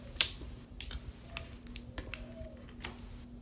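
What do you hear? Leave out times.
Hunter Sea Air ceiling fan running with a faint steady motor hum, overlaid by irregular sharp clicks and ticks.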